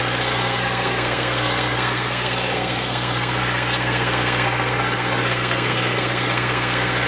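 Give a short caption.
An engine idling: a steady low hum at an even level, with no change in pitch.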